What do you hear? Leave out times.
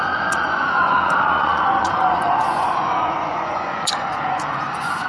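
Ambulance siren wailing, slow rising and falling sweeps that overlap one another.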